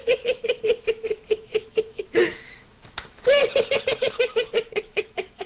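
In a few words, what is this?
laughter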